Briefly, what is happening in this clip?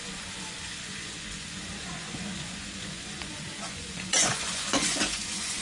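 Chicken masala sizzling as it fries in coconut oil in an iron kadai, a steady sizzle. A spatula scrapes and knocks against the pan in several quick strokes.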